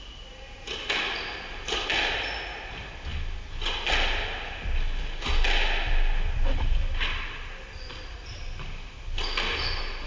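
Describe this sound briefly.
Squash rally.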